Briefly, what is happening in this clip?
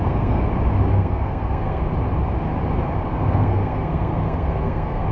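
Kobe Municipal Subway 6000-series train running through a tunnel, heard from inside the car.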